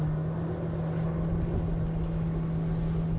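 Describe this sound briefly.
Personal watercraft engine running steadily at high revs, a steady drone of one held pitch, as it pumps water up the hose to drive a flyboard.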